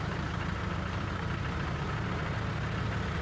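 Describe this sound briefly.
Land Rover 4x4 engines running at low revs as the vehicles crawl down a rocky green lane one after another.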